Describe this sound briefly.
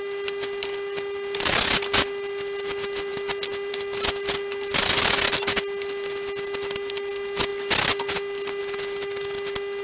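Hand sanding of balsa wood.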